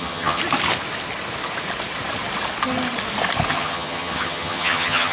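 Rice seedlings being pulled by hand from a flooded, muddy nursery bed and their roots swished in the water: small scattered splashes and squelches of mud and water over a steady high hiss.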